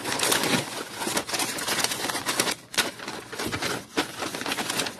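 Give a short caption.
Crumpled newspaper packing crinkling and rustling as hands pull it out of a cardboard shipping box.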